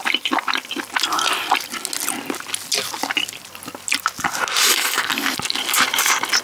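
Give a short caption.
Close-miked eating sounds: crab in its shell being bitten, crunched and chewed, with many irregular crackles and clicks.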